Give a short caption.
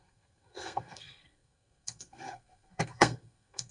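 Computer mouse clicking: about a dozen short clicks at uneven intervals, some in quick pairs.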